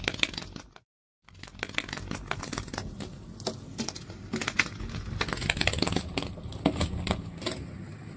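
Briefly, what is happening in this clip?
Rapid, irregular crackling and clicking flutter, presented as butterfly wings flapping.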